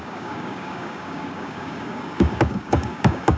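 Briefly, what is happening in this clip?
Computer keyboard being typed on.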